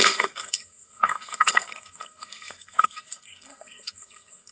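Freshwater snail shells clicking and clinking as they are dropped into a plastic bucket onto a pile of other snails, with a few sharp knocks in the first two seconds and fainter ticks after.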